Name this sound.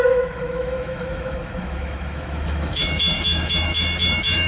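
steam locomotive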